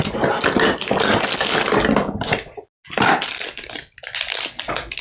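Hands rummaging through a cardboard box of equipment: small hard items clicking, clattering and rustling in quick, irregular runs, with a couple of short pauses.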